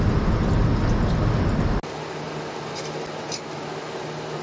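Floodwater running from a garden tractor's engine crankcase drain and splashing into a drain pan: the crankcase is full of water from being submerged. About two seconds in the sound cuts off sharply, leaving a quieter steady hum with a couple of light clicks.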